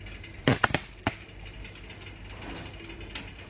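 Three sharp knocks close together about half a second in, as a metal cake pan full of batter is gripped and lifted off a wooden board, followed by a low steady room hum.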